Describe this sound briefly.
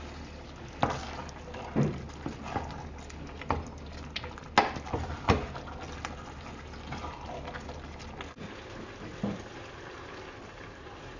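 Vegetable soup stirred in a steel pot with a wooden spoon, with about a dozen irregular knocks of the spoon against the pot over a low steady hiss of the simmering soup.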